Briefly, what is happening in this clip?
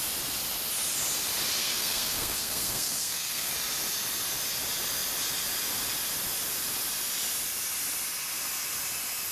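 Plasma torch of a BDL 1530 CNC plasma cutting machine cutting steel plate: a loud, steady hiss of the plasma arc.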